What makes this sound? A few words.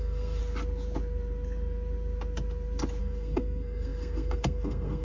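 convertible top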